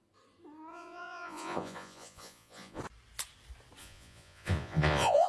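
A domestic cat meowing: one long, wavering meow about half a second in. Scattered knocks follow, then a loud noisy stretch near the end.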